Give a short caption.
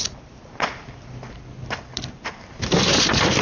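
A short wooden-handled knife chopping and scraping at the base of a young rattan plant in dry leaf litter.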